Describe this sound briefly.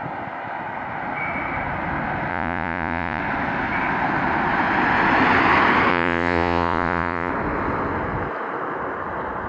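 Jet airliner's engines passing close.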